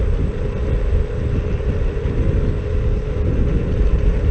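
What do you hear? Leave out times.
Xiaomi Mi Scooter Pro 2 electric scooter riding along an asphalt road: a steady low rumble of tyre and wind noise, with a thin steady whine above it.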